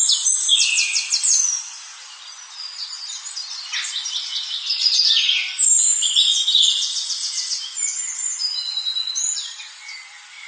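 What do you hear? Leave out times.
Birds singing.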